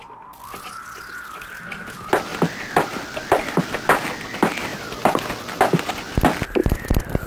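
A tone wavering slowly up and down. About two seconds in it is joined by sharp clicks at a steady pace of a little under two a second.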